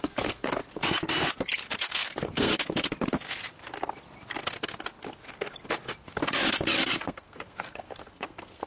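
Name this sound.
drill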